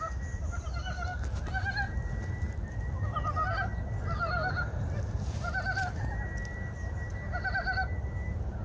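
Frogs calling in a small pond at spawning time in early spring: short, quick runs of clucking notes repeated every second or so, over a steady low rumble.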